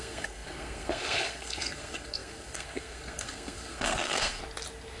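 Close-up chewing of a mouthful of Korean beef burrito, with many small wet mouth clicks. A louder burst of chewing comes about four seconds in. A faint steady hum runs underneath.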